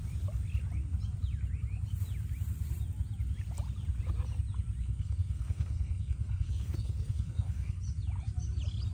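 Outdoor ambience: a steady low rumble with many faint, short, high chirps of small birds scattered through it.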